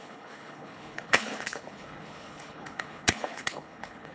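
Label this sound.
airsoft pistol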